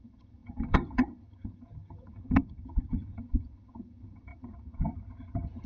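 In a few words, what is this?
paramotor engine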